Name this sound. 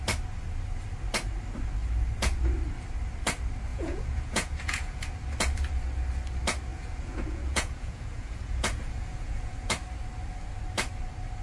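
clock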